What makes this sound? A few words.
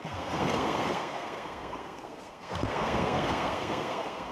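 surf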